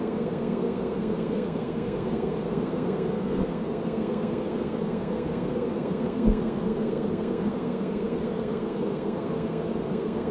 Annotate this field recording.
Bees/Vajkard/International Workshop of Art and Design/Zoom h4n